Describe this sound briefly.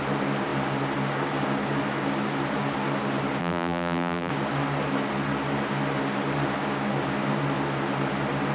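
Large Mastercraft metal fan running at a steady speed: an even rush of air with a low, steady hum underneath.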